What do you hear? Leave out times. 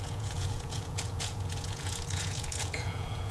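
Small plastic bag crinkling and rustling as it is handled, in irregular quick crackles, over a steady low hum.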